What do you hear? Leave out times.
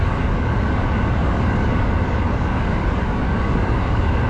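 Kintetsu 7000 series electric train running steadily through a tunnel, heard from inside at the front: continuous wheel-on-rail rumble with a faint steady whine over it.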